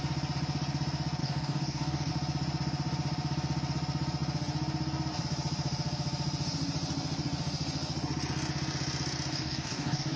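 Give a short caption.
HighTop HT10 mini excavator's small engine running steadily at a constant speed, a low hum with overtones.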